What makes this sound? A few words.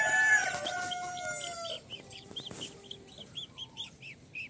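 rooster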